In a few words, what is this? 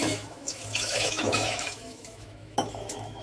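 pouring water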